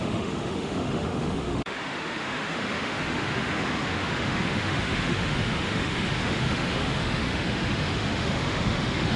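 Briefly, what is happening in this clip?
Ocean waves breaking and whitewater rushing, a steady noise with wind on the microphone adding low rumble. The level and tone shift abruptly several times.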